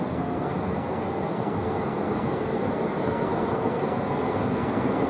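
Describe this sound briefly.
E5 series Shinkansen train moving along the station platform, its motor whine rising slowly in pitch as it picks up speed, over the rush of wheels and air.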